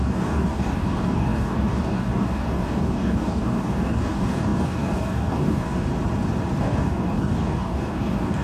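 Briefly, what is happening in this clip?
Steady road noise heard from inside a moving car: a low engine hum with tyre noise on asphalt at an even cruising speed.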